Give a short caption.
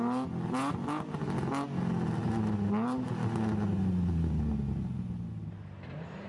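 BMW E30 engines revved hard through modified exhausts: a series of free revs, each rising and falling in pitch, with sharp pops and crackles on the overrun.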